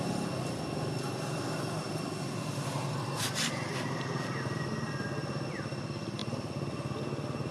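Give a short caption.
Outdoor background noise.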